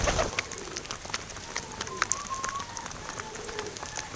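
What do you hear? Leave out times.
Domestic pigeons cooing faintly and low while they feed, with scattered light clicks of pecking at grain on the ground.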